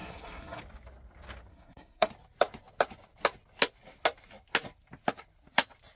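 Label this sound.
ladle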